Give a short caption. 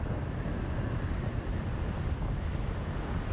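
Wind rushing and buffeting over the microphone on a moving motorcycle at road speed, a steady loud roar with the bike's engine and road noise underneath.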